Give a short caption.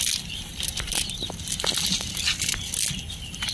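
Small fish flapping on grass and a nylon cast net rustled by hand as the catch is picked out: many short, irregular flaps and rustles, with a steady high-pitched drone behind.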